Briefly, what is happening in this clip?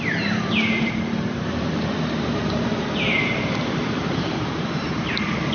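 Short, high-pitched animal calls, each falling quickly in pitch, about twenty of them scattered irregularly over a steady low motor hum.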